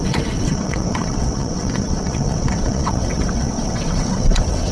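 Steady high-pitched drone of insects in late summer. Over it come two sharp clicks: a loud one about a third of a second in, and a softer one with a low thump about four and a half seconds in.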